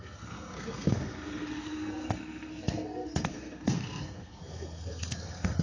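Scattered blank gunfire from small arms: about nine sharp shots at irregular intervals, the loudest about a second in, over a steady low rumble.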